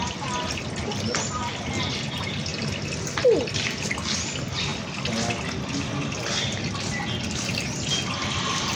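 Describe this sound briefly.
Sulcata tortoise chewing leafy greens and carrot, with irregular small crunches and clicks throughout.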